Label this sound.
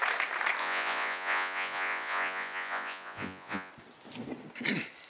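audience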